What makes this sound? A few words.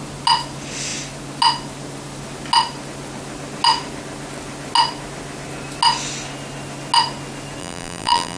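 ticking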